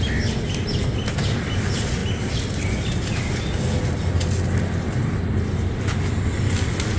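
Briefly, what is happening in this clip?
Dry stony sand-cement crumbles crushed and sifted by hand, grit crackling and pattering as it falls, over a steady low rumble.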